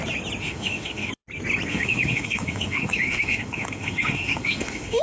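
A flock of young chickens cheeping continuously while pecking at grain, with a few faint taps. The sound drops out briefly about a second in, and a single loud rising cry comes near the end.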